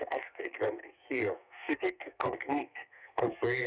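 A voice speaking with no beat under it, sounding thin and narrow like a voice through a radio or telephone: a spoken sample within the album's hardcore tracks.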